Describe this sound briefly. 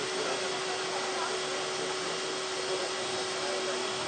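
Steady hiss with a constant hum while a railway turntable slowly turns a Czechoslovak class 498.1 Albatros steam locomotive, with faint voices in the background.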